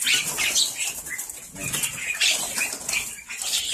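White mynas in a wire-mesh aviary flapping and fluttering their wings in short, irregular flurries.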